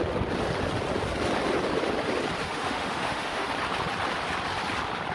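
Wind rushing over the microphone of a phone or camera in a moving car, over the low rumble of the car on the road. It cuts off suddenly near the end.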